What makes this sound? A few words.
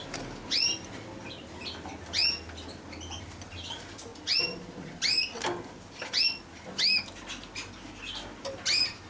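canary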